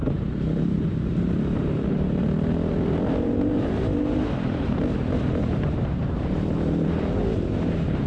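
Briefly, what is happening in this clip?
Dirt bike engine running under load, its pitch rising and falling repeatedly as the throttle is opened and closed.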